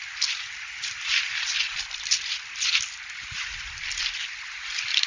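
A shallow river bubbling over stones as it runs across a shingle beach: a steady rushing hiss broken by many quick little splashes and gurgles.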